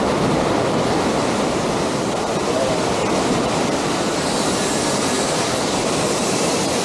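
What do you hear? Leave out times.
Atlantic surf washing on a sand beach, a steady rushing noise.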